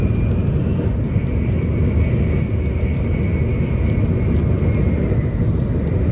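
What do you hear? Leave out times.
Cabin noise of a 700 series Shinkansen running at speed: a steady low rumble with a faint, steady high whine above it.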